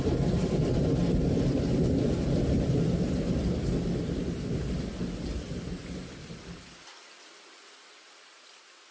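Thunder rumbling over heavy rain. The rumble fades and cuts off about six and a half seconds in, leaving a much quieter rain hiss.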